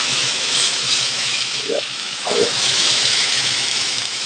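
Chicken breast pieces sizzling steadily in a hot frying pan while being turned with a wooden spatula. The meat is nearly cooked through.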